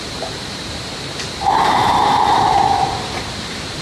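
A single exhale close to the microphone, a soft rush of breath about a second and a half long that starts about one and a half seconds in and fades out, against quiet background.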